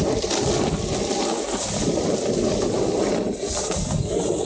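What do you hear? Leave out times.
Snowboard sliding and carving over groomed snow at speed, its base and edge scraping the surface, with wind rushing over the microphone of a rider-carried camera; a steady rush with no breaks.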